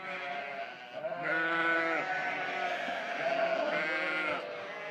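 A pen of ewes bleating together, several long calls overlapping, the loudest about one and a half seconds in and again near four seconds. The ewes are excited and calling for feed.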